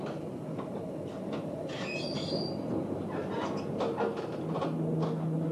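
ICE 1 high-speed train heard from inside the carriage, its running rumble broken by irregular clicks as the wheels cross rail joints and points. A brief high squeal comes about one and a half seconds in, and a steady low hum joins near the end.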